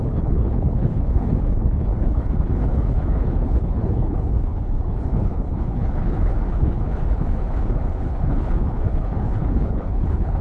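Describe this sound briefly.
Yamaha R15 V3's single-cylinder engine running steadily while riding at road speed, under a heavy rush of wind on the microphone.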